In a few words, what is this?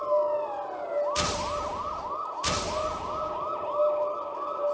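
siren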